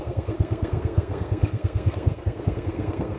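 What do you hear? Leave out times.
A vehicle driving along a road, heard as a steady, rapidly pulsing low rumble of engine and road noise.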